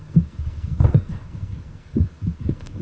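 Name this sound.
footsteps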